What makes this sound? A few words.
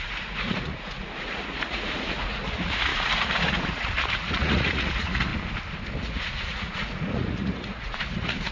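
bike brakes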